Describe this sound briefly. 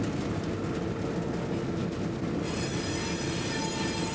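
EMD diesel locomotive rolling over curving track, a steady rumble of engine and wheels with high wheel squeal coming and going in stretches as the flanges grind on the curve.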